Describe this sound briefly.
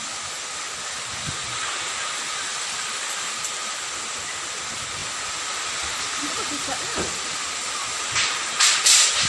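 Strong storm wind with heavy rain: a steady rushing noise that builds in gusts.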